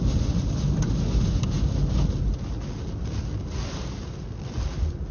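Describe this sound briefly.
Hurricane-force wind and driving rain buffeting a moving car, heard from inside the cabin.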